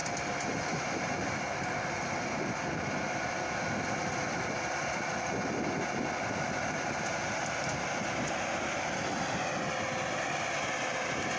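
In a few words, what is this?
tractor engine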